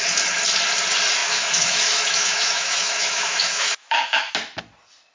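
Kitchen tap running in a steady stream as an apple is rinsed under it, shut off sharply about four seconds in. It is followed by a few light knocks as the wooden cutting board and apple are handled.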